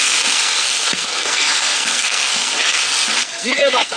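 Onions with ginger-garlic paste sizzling in hot mustard oil in a large metal kadai while a spatula stirs them, with one sharp clack of the spatula against the pan about a second in.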